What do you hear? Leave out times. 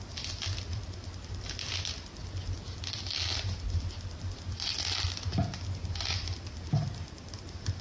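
Golden nugget mandarin peel being pulled away from the fruit by fingers.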